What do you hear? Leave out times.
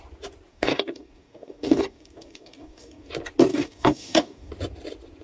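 Short bursts of a DeWalt 20V cordless driver running screws into a pressed-wood crossbar of a wooden workbench. Scattered knocks and clatter of wooden parts being handled fall between the bursts.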